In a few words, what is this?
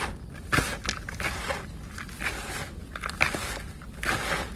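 crunching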